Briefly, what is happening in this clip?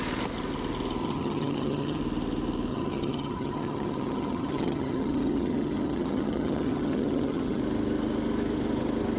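Predator 212 single-cylinder four-stroke engine on a Craftsman GT5000 garden tractor running steadily under load while driving.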